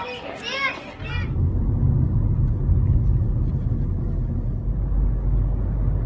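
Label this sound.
car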